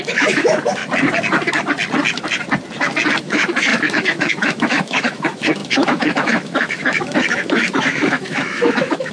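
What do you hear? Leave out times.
A flock of mallard ducks quacking and chattering over food, many calls overlapping with no pause.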